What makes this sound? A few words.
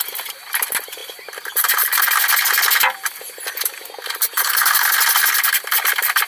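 ratchet wrench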